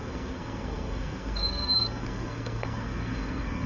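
Braun wrist blood pressure monitor giving one steady high beep, about half a second long, a little over one and a half seconds in, signalling that the measurement is finished; a faint click follows about a second later.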